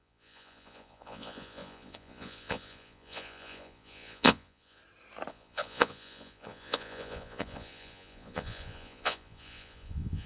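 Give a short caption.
Steel clamshell post hole digger jabbing into dry, stony soil, about ten sharp clanking strikes at irregular intervals with crunching and scraping of dirt between them.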